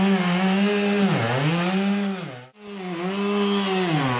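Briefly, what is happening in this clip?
Chainsaw cutting through a tree trunk.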